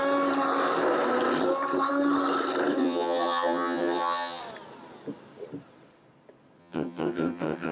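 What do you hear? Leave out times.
Hand-held immersion blender running in a plastic pitcher, mixing water and cement into a slurry.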